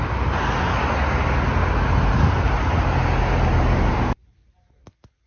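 Road traffic noise from cars passing on a busy multi-lane road, a steady rushing wash. It cuts off suddenly about four seconds in, leaving near silence with two faint clicks.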